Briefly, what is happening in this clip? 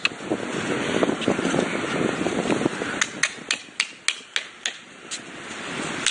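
Felling wedges being hammered into the back cut of a large tree: sharp, cracking blows.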